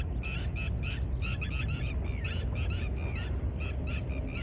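Many birds chattering, a dense run of short, quick calls, some sliding up or down in pitch, over a steady low rumble.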